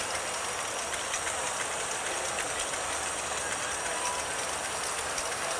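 Electric stand mixer running steadily with its whisk, beating a gingerbread batter of butter, sugar, eggs and molasses. There is crowd chatter behind it.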